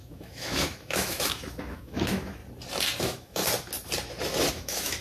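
Hand snips cutting through a flexible aluminum foil dryer vent duct with a harder reinforcing material in it: a string of short, irregular cuts.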